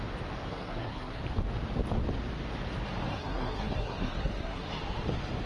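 Wind rumbling on the microphone over the steady noise of a busy pedestrian street.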